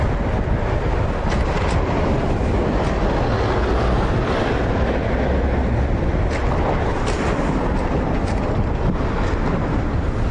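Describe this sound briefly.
Loud, steady rush of wind buffeting the microphone of a camera on a moving bicycle, mixed with road and passing-car noise, with a few faint brief clicks.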